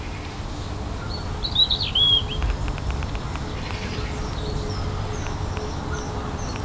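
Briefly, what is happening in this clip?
Outdoor ambience: a steady low rumble with birds chirping.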